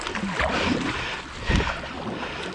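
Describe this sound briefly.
Double-bladed kayak paddle dipping and pulling through river water, stroke after stroke on alternating sides, with splashing and water washing along the hull.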